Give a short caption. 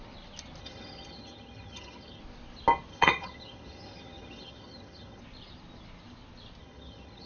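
Small metal brake-pad hardware clips clinking and ticking as they are handled and a bent tab is straightened.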